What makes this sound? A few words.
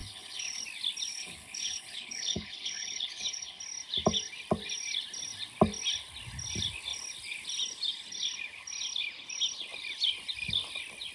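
bee-eater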